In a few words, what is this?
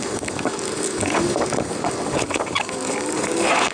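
rain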